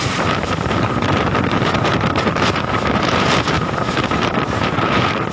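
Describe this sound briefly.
Strong storm wind buffeting the microphone in a loud, continuous roar, with many clatters and knocks mixed in and a faint steady high tone running underneath.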